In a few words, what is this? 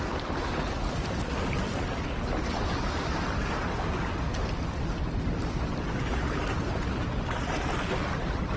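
rushing water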